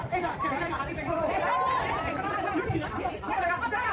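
Several people in a crowd talking at once, their voices overlapping into a steady chatter.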